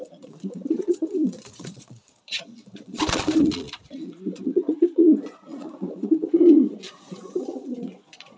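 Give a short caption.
Racing pigeons cooing almost without a break, the low throaty coos of several birds overlapping and pulsing. A few brief rustling knocks cut in, the sharpest late on.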